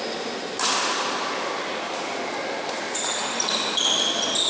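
Badminton rally: a sharp racket strike on the shuttlecock about a second in, echoing in the hall, and another strike about four seconds in. Several short high squeaks of shoes on the court floor come between and around the second strike.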